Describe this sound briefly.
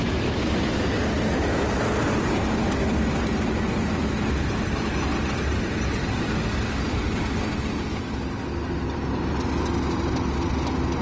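British Rail Class 37 diesel locomotives, English Electric V12 engines, hauling a test train past: a loud engine drone as the leading locomotive goes by.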